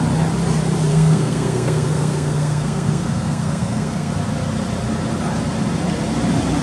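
A motor engine running steadily, giving a low even hum over outdoor background noise.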